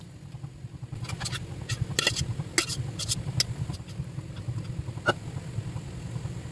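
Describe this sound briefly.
Kitchen handling sounds as uncooked, stiff lasagna sheets are laid in a glass baking dish and spread with béchamel.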